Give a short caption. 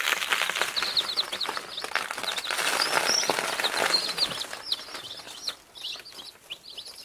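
A brood of two-day-old Icelandic chicks peeping: many short, high chirps, some rising and some falling, overlapping throughout.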